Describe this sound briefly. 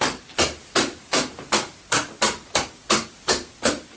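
Rocker light switches, the two-way and intermediate (cross) switches of a cross-circuit wiring board, clicked one after another.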